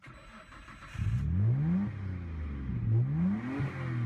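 Nissan Skyline GT-R (R32) RB26 twin-turbo straight-six accelerating hard through the gears. It gets loud about a second in, rises in pitch, drops at an upshift about two seconds in, then rises again.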